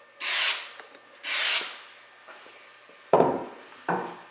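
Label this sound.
aerosol spray can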